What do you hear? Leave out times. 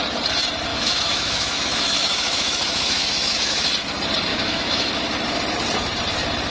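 Homemade circular sawmill ripping mahogany logs into rafter stock: the large saw blade and its drive running steadily as the blade cuts through the wood, with the tone shifting a few times as the cut changes.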